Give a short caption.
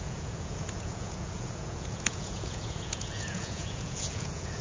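Campfire of thick wooden logs burning, giving off sharp crackling pops now and then.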